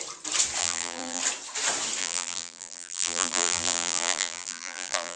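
Water splashing and running in a bathtub as a cat is washed by hand, with a brief lull about three seconds in.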